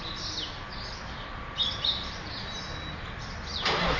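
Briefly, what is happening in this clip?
Four-cylinder diesel engine of a JCB 535-125 telehandler running as a low steady hum under chirping birds.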